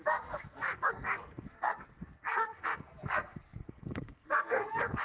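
A 12-month-old German Shepherd barking repeatedly, about two barks a second, in drive at the helper during protection training.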